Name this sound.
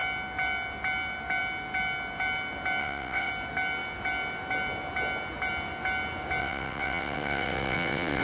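level crossing bell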